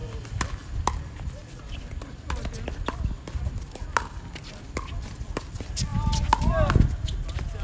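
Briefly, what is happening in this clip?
Pickleball rally: hard plastic paddles hitting a plastic pickleball, sharp pocks at irregular intervals, with voices murmuring in the background.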